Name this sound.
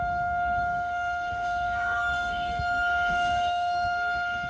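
tornado siren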